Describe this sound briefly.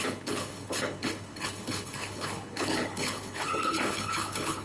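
Wooden spatula stirring nigella (kalonji) seeds dry-roasting in a nonstick frying pan: repeated irregular scraping strokes, with the seeds rasping and rustling against the pan.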